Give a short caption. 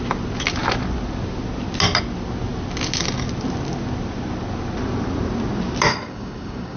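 Crisp, buttery croffle being cut and broken up with cutlery on a ceramic plate. The crust crackles and crunches in short runs, with a few sharp clinks of the metal fork against the plate.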